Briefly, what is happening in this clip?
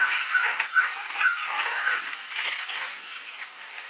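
Wild birds calling in quick, repeated runs of short notes, several overlapping, with a few faint knocks early on.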